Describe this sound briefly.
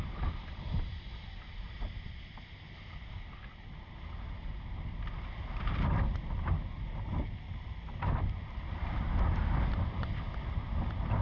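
Strong gusty wind buffeting the microphone of a camera mounted on a flying kite, a low rumbling rush that surges and eases with the gusts.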